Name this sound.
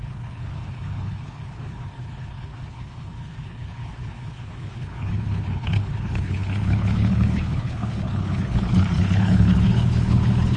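dump truck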